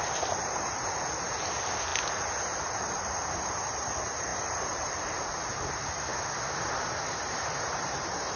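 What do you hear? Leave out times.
Summer insects singing in one steady, unbroken high-pitched drone, with a single faint low thump late on.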